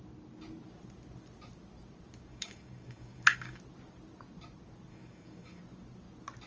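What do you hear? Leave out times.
Scattered light clicks and taps of makeup cases and tools being handled, picked up and set down.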